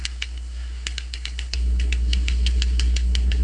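Electrical mains hum, jumping up louder a little after one and a half seconds in, with a rapid run of light, evenly spaced clicks, about eight a second, over it.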